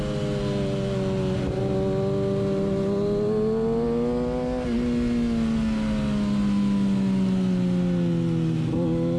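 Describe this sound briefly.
Stock Kawasaki ZX-6R inline-four sport bike engine at track speed. Its pitch rises under acceleration and falls off again several times.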